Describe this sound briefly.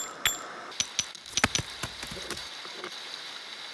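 Shallow rocky creek burbling steadily.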